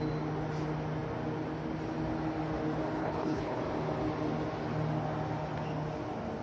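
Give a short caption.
Two 82 class diesel-electric freight locomotives passing close, their EMD two-stroke V12 engines running with a loud, steady drone.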